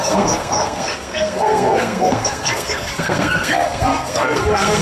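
Several dogs barking faintly, short scattered barks and yips.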